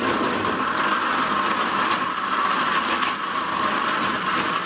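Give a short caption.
Electric countertop blender running, blending peaches, ice, champagne and condensed milk into a cocktail.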